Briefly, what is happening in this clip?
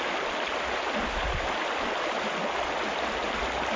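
Shallow river flowing over a stony riffle: a steady, even rush of water.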